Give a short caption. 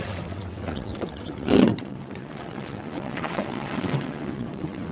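Jon boat's motor running steadily while the boat moves across open water.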